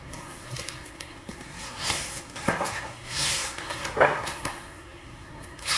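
A hardcover picture book being turned on a table and its cover and first pages flipped open: a handful of soft paper swishes and rustles, the sharpest a little after three and a half seconds in.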